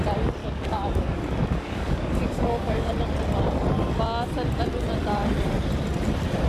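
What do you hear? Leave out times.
Loud, steady wind rush and road noise on a phone's microphone while riding on a motorcycle, with the vehicle's noise underneath.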